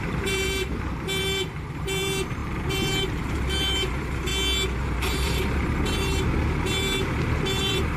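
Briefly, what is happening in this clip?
JCB 3DX Super backhoe loader reversing under load.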